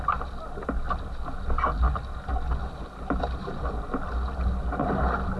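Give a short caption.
Water rushing and splashing past the stern of a racing canoe under way, with a low rumble of water and wind on the hull.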